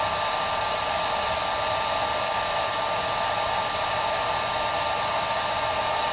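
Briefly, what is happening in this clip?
Handheld hair dryer running steadily, blowing on a latex mask to dry the liquid latex.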